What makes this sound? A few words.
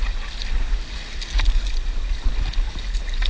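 paddle splashing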